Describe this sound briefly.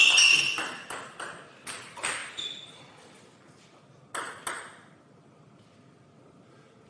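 Table tennis ball striking the table and bats.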